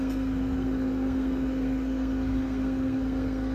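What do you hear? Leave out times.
Mahindra Scorpio N SUV's engine running at low revs with a steady hum as it crawls through a muddy rut, swelling a few times as it is given more throttle, with short deep rumbles near the swells.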